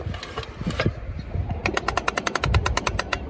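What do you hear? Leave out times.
A few scattered knocks and clicks.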